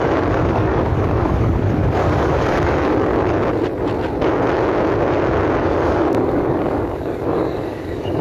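Wind buffeting the microphone over the rumble of a vehicle moving along a road, dying down somewhat in the last few seconds.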